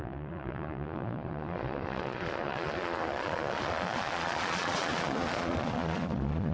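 F-16 fighter jet's single jet engine at takeoff thrust as it rolls past and lifts off. The jet noise grows louder to a peak about four and a half seconds in, then the high hiss falls away about six seconds in, leaving a low rumble.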